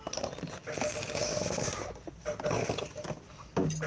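Plastic squeeze bottle of body wash being squeezed, gel and air coming out of the nozzle in a few short hissing, squelching spurts, then a sharp click near the end as the bottle is put down or capped.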